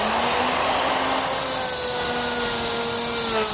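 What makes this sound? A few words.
router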